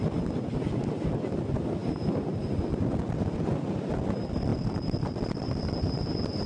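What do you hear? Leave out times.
Rhaetian Railway Bernina line train running on a tight curve, its metre-gauge carriages rumbling steadily on the track.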